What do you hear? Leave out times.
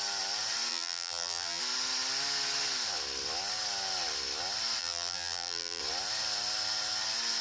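Chainsaw running under load in an Alaskan chainsaw mill, ripping lengthwise through a large ash log.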